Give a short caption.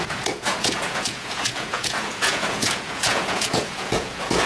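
Pestle pounding in a stone mortar, crushing garlic, shallot and green chilies into a paste.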